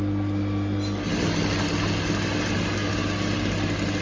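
A steady electric hum, then about a second in a sewing machine starts stitching, running evenly for about three seconds before it stops.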